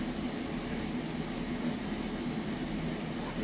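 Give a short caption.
Diesel passenger train standing at the platform with its engine idling in a steady low hum.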